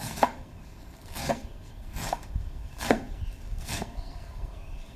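Large kitchen knife chopping a pile of fresh green herbs on a cutting board: six sharp knocks of the blade on the board, irregularly spaced, stopping a little after two-thirds of the way through.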